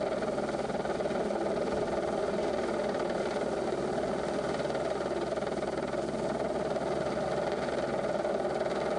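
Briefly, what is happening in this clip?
Helicopter hovering overhead while holding a mast on its cable: a loud, steady drone of engine and rotor.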